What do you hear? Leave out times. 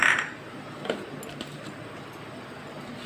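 Kitchen utensils clinking against a steel mixing bowl and small bowls: about six short, separate clinks and knocks.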